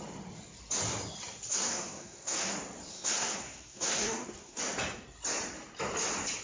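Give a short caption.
A production machine cycling in a steady rhythm.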